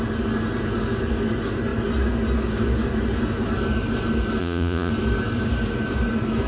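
Laser engraving machine running while its head scans across the board: a steady mechanical drone and hum, with a faint higher whine coming in about halfway through.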